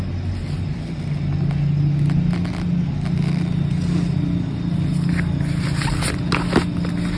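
A low steady motor hum with a faint pitched drone, under the light rustle of a glossy book cover being handled and a sharp tap about six and a half seconds in.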